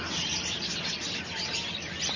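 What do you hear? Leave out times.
Many small cage birds chirping together in a steady chorus of quick high chirps.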